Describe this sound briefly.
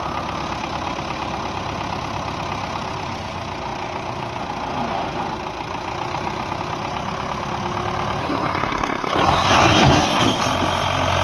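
Belarus tractor's diesel engine running steadily.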